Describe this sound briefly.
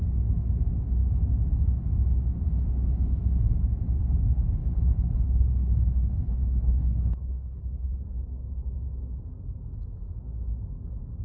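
Steady low rumble of road and engine noise heard inside a moving car's cabin.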